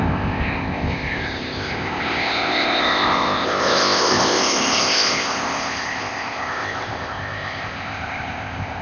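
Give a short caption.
Jet airliner passing low overhead on its landing approach.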